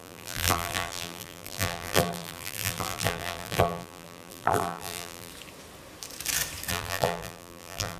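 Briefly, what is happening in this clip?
Kitchen knife cutting raw squid on a wooden cutting board.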